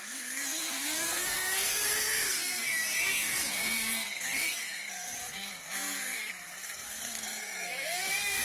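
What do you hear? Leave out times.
Traxxas and HPI Savage nitro RC monster trucks' small two-stroke glow engines revving up and down, their high-pitched whine rising and falling as the trucks accelerate and back off. More than one engine is running at once.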